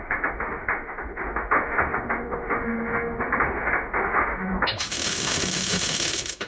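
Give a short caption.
Foam-disc seed metering units on a Simtech seed drill turning, with a dense, irregular clicking and rattling of the drive mechanism.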